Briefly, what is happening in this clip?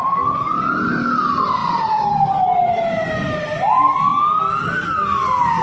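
A siren wailing over street traffic. It rises quickly in pitch.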